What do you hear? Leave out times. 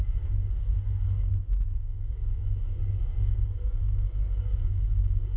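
Steady low rumble of a car driving along a town road, with road and wind noise.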